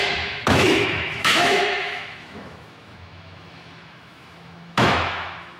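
Wooden staff (bo) and wooden sword clacking together in sparring: three sharp strikes in quick succession, then a pause and one more strike, each ringing out in the hall.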